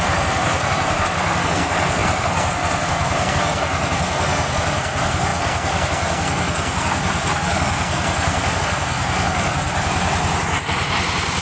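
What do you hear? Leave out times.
Diesel-driven mobile corn sheller running steadily under load. The engine and threshing drum hum on evenly, with a constant hiss of cobs being shelled and kernels pouring out.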